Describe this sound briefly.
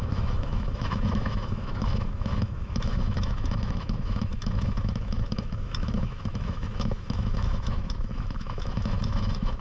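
Continuous low rumble of riding downhill over rough ground: wind buffeting the microphone, with a steady clatter of small knocks and rattles.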